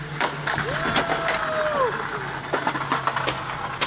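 Skateboard on a concrete ledge: the deck and wheels clack, with a string of sharp knocks as the skater goes down the ledge and slams. A drawn-out voice rises and falls about half a second in.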